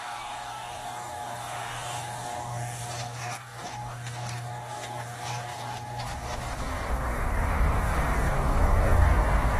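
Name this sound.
hair clippers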